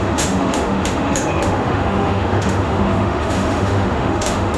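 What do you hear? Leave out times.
Steady workshop room hum with scattered light clicks and taps.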